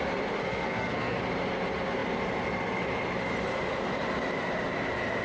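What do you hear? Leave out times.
Steady mechanical drone of a large container ship and its escorting tug passing close by: a continuous rumble with a held high whine over it.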